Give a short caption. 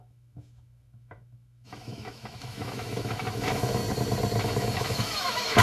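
Power drill driving a screw through an inverter's mounting foot into a board.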